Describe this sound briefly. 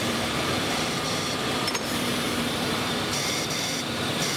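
Mattison surface grinder's segmented wheel grinding steel parts under coolant: a loud, steady grinding hiss, with occasional small clicks.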